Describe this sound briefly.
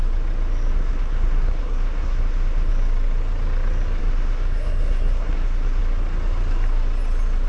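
Jeep SUV crawling down a rutted dirt track: a steady low rumble of engine, tyres and body vibration picked up by a bonnet-mounted camera.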